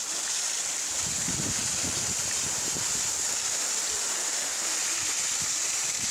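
Steady hiss of skis sliding over groomed snow, with uneven low wind buffeting on the microphone.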